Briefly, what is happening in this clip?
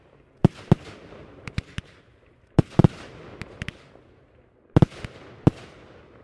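Fireworks being fired: a few scattered bangs and pops, a short pause.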